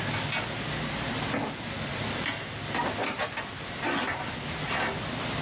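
Irregular metal clinks and light knocks of hand tools and parts as the engine's oil pump and drive shaft are worked off, over a steady low hum. The clicks come quicker near the end.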